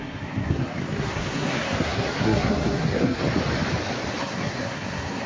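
Steady rushing of water pouring over a wide concrete weir spillway and churning below it, with wind buffeting the microphone.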